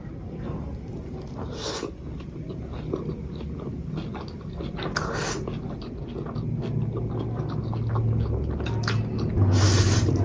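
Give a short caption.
Close-miked eating sounds: noodles being sucked in and chewed, with wet mouth noises.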